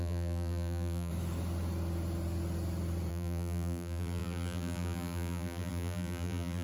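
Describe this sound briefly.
Piston engine and propeller of a light single-engine airplane running at high power, heard from inside the cabin as a steady drone.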